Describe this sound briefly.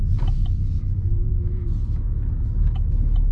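Opel Astra's 1.2-litre turbo petrol engine and road rumble heard from inside the cabin while driving.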